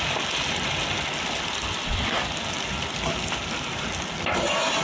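Beaten eggs and chopped steak sizzling on a Blackstone flat-top griddle, with a spatula scraping across the griddle top a few times, the loudest scrape near the end.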